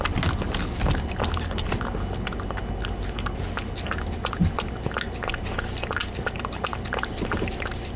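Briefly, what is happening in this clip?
Brown tabby cat eating soft, watered-down canned wet cat food from a bowl: steady wet chewing made of many small clicks.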